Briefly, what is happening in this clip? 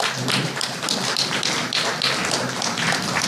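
A roomful of people applauding: many hands clapping, irregular and steady throughout.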